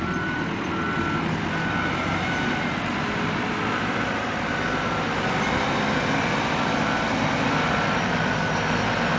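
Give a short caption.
Diesel engines of backhoe loaders running steadily, with back-up alarms beeping over them.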